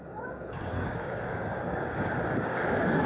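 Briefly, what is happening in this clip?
Rushing water from a water slide, building steadily.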